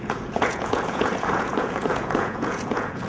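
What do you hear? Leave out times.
Audience applauding.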